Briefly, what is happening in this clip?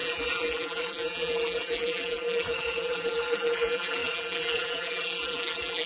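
Ryobi P713 18V cordless handheld vacuum running steadily: a constant motor whine over the rush of air as it sucks along a car's floor carpet.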